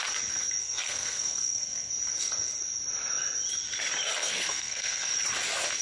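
Footsteps crunching through dry leaf litter and brushing past undergrowth, a few louder rustles about a third of half a second in and again about four and five and a half seconds in, over an insect's steady high, unbroken drone.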